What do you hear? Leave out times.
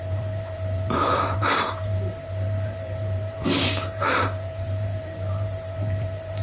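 A man crying quietly.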